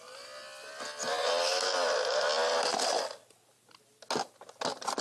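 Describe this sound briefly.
A child growling a wavering engine noise with his voice while playing with a toy garbage truck.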